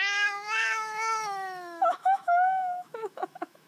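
Domestic cat meowing: one long drawn-out meow that slowly falls in pitch, then a shorter, higher meow and a few brief chirps near the end.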